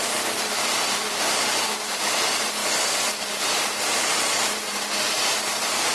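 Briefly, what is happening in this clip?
Nagano NG3100 petrol generator running steadily under load, powering an electric string trimmer.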